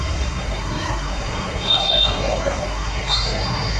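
A siren wailing, rising and falling about three times a second, over a steady low outdoor rumble, with a brief high tone near the middle and another near the end.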